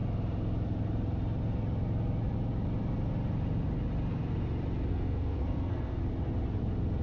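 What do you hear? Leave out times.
Harley-Davidson Fat Boy Lo's V-twin engine running steadily at cruising speed, with the rush of wind and road noise over it.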